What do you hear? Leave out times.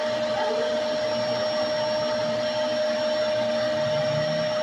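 Bagless upright vacuum cleaner running steadily: a constant motor whine held at one pitch over the rush of air.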